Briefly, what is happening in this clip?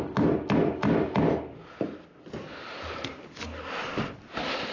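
Hand-tool and hardware handling while mounting and wiring ceiling light fixtures: scraping and clattering knocks.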